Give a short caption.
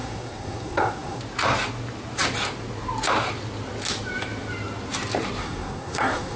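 Kitchen knife slicing a green chili pepper on a wooden cutting board.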